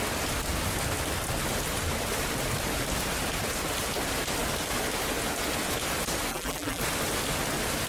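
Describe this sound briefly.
Steady rain falling on hard surfaces, with scattered sharp drip clicks standing out.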